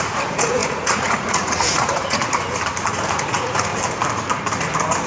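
Hooves of ridden horses clip-clopping on a paved road at a walk, many irregular strikes overlapping. The sound drops out for a moment near the end.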